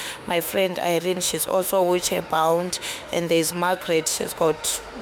Main Street Office Block, Bulawayo, Zimbabwe - Hope above Bulawayo
Hope Ranganayi tells of her stories as a woman filmmaker who is wheelchair bound. The conversation took place on a balcony of an office block above Bulawayo where Hope is working as a graphic designer.